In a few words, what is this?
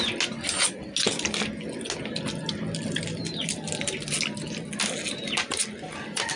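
rooster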